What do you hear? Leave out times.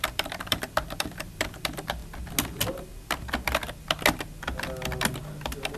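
Continuous fast typing on a full-size computer keyboard: a dense run of key clicks with brief pauses between bursts. Talking can be heard in the background.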